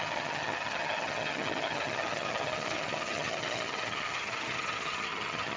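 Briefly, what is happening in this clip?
Loud running noise of a miniature steam locomotive, heard close up from on board, with a fast, dense rattle.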